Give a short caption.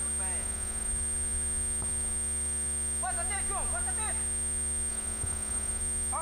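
Steady low hum with a thin high whine from the recording itself, over faint, scattered distant shouts and calls from football players.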